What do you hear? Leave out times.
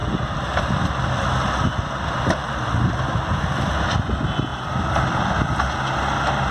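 Engines of farm tractors and a sugarcane grab loader running steadily while the loader lifts cane onto a cart, with a few sharp clanks.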